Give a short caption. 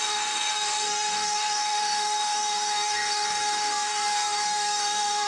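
A steady high-pitched whine: one held tone with overtones that does not change in pitch.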